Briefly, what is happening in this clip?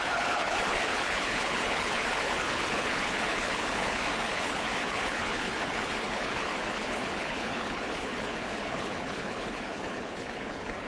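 Crowd applauding.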